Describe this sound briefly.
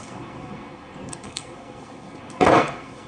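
Small clicks and snaps of white support material being picked and broken off a 3D-printed molecular model with pliers.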